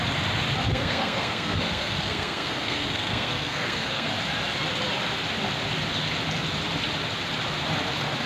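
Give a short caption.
Steady rain falling onto standing water across a flooded yard, an even hiss of splashing drops.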